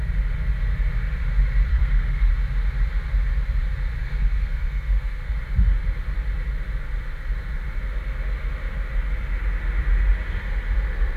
Utena, Lithuania, metallic fence
there's street repair works and metallic fences everywhere. contact microphones recording
30 June, 18:05